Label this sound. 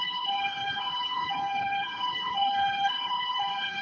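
warning alarm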